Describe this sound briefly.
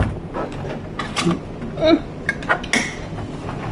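Scattered plastic clicks and knocks from the panels of a Fuji Xerox DocuPrint CM225 printer being pried and pushed by hand to free their clips.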